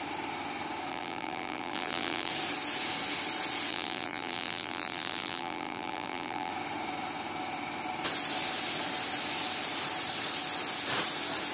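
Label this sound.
spray gun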